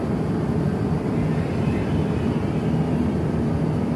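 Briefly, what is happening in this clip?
Frecciarossa 1000 (ETR 400) high-speed electric train moving slowly at the platform, a steady hum over a low rumble.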